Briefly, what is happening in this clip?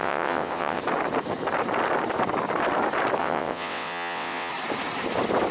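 Strong wind buffeting the microphone, over waves breaking on a rocky shore. The noise swells and drops in gusts, and changes abruptly a few times.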